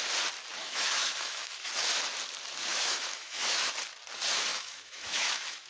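Footsteps shuffling through dry fallen leaves, a crunching rustle with each step at about two steps a second.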